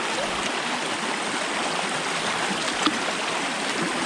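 Shallow river running fast over rocks: a steady rush of water, with one brief knock about three seconds in.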